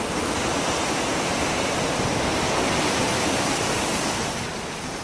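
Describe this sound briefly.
Ocean surf: a continuous rush of waves breaking and washing in, swelling and easing.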